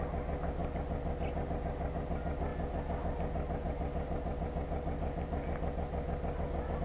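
An engine running steadily at idle in the background, an even, unchanging drone. A few faint light clicks of metal parts being handled sound over it.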